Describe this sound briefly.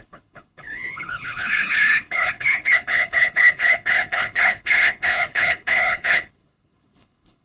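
Female red junglefowl hen clucking.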